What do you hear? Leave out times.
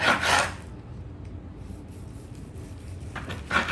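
A long slicing knife sawing through a smoked brisket with a crusty bark.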